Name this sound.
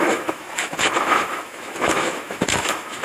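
footsteps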